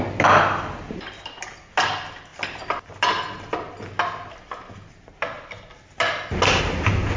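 Steel tools and cast-iron vise parts clanking on a workbench: a dozen or so sharp metallic knocks with brief ringing, irregularly spaced, the loudest about half a second in and near the end.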